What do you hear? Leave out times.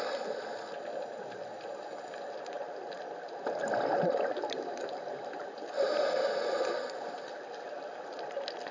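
Scuba diver breathing through a regulator underwater.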